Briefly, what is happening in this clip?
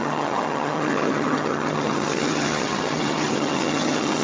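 Street traffic noise, with a Jeep Grand Cherokee SUV's engine running close by as it pulls out and drives past.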